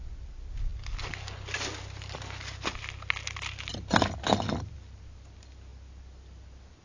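Loose stones being handled and shifted by hand on rocky, gravelly ground, grating and crunching, with two louder scrapes about four seconds in.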